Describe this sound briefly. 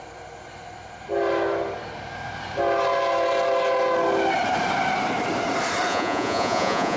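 Diesel freight locomotive's air horn sounding for a grade crossing as it approaches: a long blast, a short one and a long one.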